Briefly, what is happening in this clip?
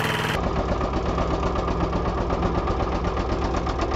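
Single-cylinder diesel engine of a two-wheel walking tractor running hard under load, dragging a loaded trailer through mud.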